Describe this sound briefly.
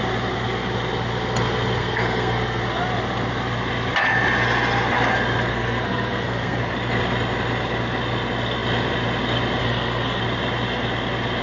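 Truck-mounted borewell drilling rig running steadily, its engine and air compressor giving a constant drone while it drills. Sharp knocks with a short ring cut through it several times.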